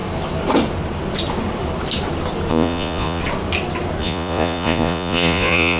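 Pomegranate seeds being pried out of the rind by hand and eaten: scattered soft ticks and squishes, with two sharper knocks about a half and two and a half seconds in and a short burst of crackling clicks near the end.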